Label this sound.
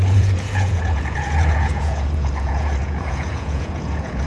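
boat motor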